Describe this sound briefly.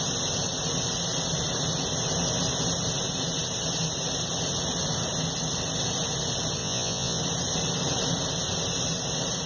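Steady rushing air in a paint spray booth, with a strong hiss: the booth's ventilation running while compressed air drives an Anest Iwata spray gun applying paint to a car body.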